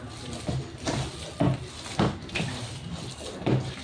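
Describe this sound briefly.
Bread dough being kneaded by hand in a stainless steel bowl, as margarine is worked into it: irregular soft thuds and slaps of the dough pressed and dropped against the bowl, about five louder ones.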